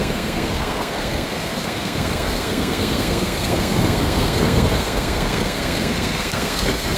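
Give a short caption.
Wind buffeting the microphone: a steady rushing noise with an uneven low rumble that swells and eases.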